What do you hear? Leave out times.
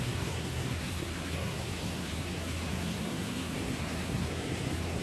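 High-pressure water spray from a Washworld Razor touchless car wash arm hitting a pickup truck: a loud, steady hiss over a low, steady pump hum.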